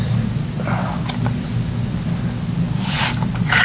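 A few short crinkling rustles of plastic shrink wrap being pulled off a Blu-ray case, the loudest near the end, over a low steady hum.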